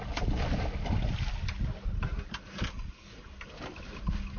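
Wind buffeting the microphone on a small fishing boat at sea, with scattered knocks and a faint steady hum underneath.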